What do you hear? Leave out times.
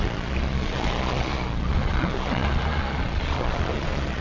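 Ocean surf washing onto the beach, with wind buffeting the microphone in a steady deep rumble.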